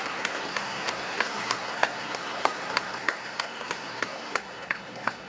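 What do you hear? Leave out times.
Congregation applauding.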